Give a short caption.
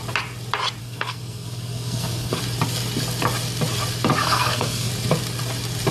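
Diced onion sizzling in olive oil and garlic in a nonstick sauté pan.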